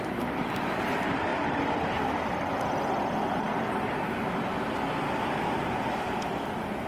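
Steady vehicle noise: an engine running at an even pitch.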